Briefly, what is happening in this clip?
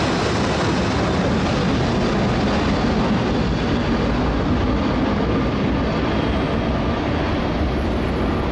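Boeing 747-400F freighter's four jet engines at takeoff power.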